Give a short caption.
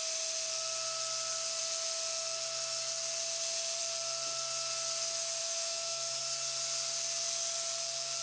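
Air-powered random orbital sander running on a wooden board: a steady high whine over a hiss.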